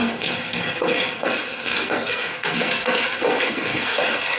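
Wooden spatula stirring pottukadalai (roasted gram dal) as it roasts in a frying pan: a steady scraping with many small, irregular clicks of the dal against the pan.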